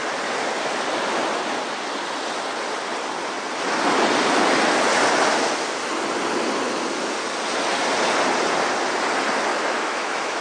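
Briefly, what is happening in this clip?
Small ocean waves breaking and washing up a sandy beach.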